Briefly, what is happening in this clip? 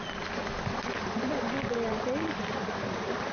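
Steady rush of flowing stream water, with a few light clicks through it.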